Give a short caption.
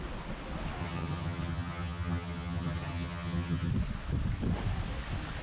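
Wind buffeting the camera's microphone: a low, uneven rumble that swells and dips throughout.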